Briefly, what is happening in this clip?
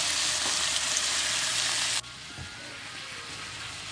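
Marinated chicken tikka pieces sizzling loudly as they land in hot oil in a frying pan, with a couple of faint knocks.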